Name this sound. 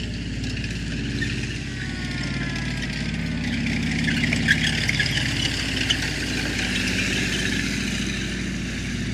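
tank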